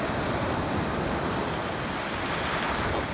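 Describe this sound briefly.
Rushing white water of a waterfall pouring into a churning pool.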